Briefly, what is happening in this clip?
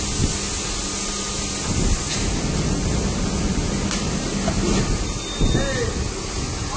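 Steady machinery noise with a hiss over it, broken by a few sharp clicks and knocks.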